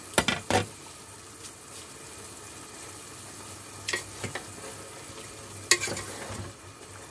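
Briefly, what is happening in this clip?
Wooden spatula stirring vegetables and chicken in a granite-coated pot, with irregular sharp clacks and knocks of the spatula and glass lid against the pot.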